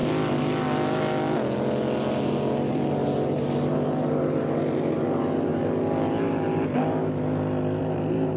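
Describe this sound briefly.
Drag boats' supercharged V8 engines running flat out.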